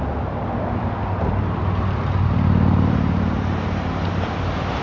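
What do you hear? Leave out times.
Road traffic: vehicles passing one after another, each rising and fading over a continuous wash of noise.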